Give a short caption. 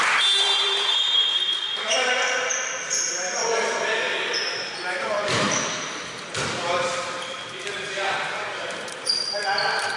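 Basketball game in a large gym: a ball bouncing on a wooden court and players' indistinct voices calling out, echoing through the hall.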